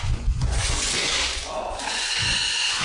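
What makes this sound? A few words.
drywall trowel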